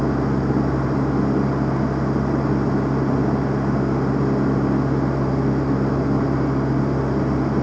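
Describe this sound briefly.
Van's RV-7A light aircraft's piston engine and propeller droning steadily in flight, heard from inside the cockpit, with a constant pitch and level throughout.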